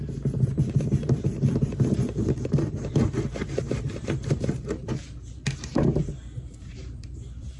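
Rapid pattering and scraping from things being handled on a kitchen counter, then one loud thump about six seconds in.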